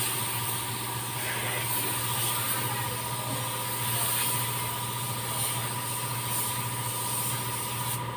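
Gravity-feed air spray gun hissing steadily as it sprays paint onto a car body, over a steady low hum. The hiss cuts out briefly near the end.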